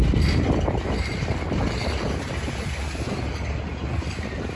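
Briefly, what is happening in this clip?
Loaded freight flatcars rolling past on steel wheels.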